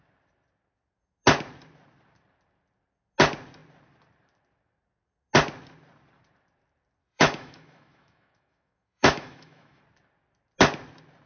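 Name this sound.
rifle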